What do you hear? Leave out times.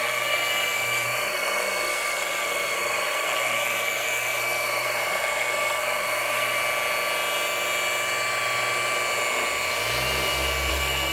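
Handheld electric paint-correction machine running steadily on a car hood, with a constant whine.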